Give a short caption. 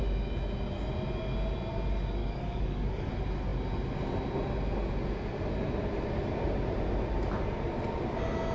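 Singapore MRT train pulling away.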